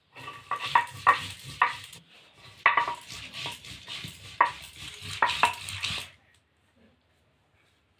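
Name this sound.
grinding stone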